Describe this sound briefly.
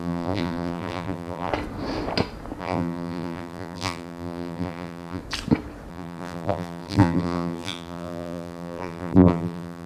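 Close-miked chewing and mouth sounds of a person eating: irregular wet smacks and clicks, some louder than others.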